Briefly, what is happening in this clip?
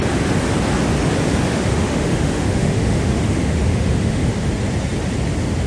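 Ocean surf breaking and washing on a beach, a steady rush with wind on the microphone.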